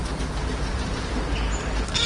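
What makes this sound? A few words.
kitten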